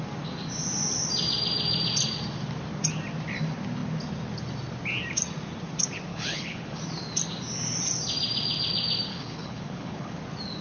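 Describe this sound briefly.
Birds chirping.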